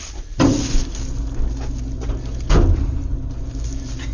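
Two heavy metal clunks about two seconds apart, the second the louder, as a door on an E-Classic outdoor wood boiler is worked, over a steady low hum.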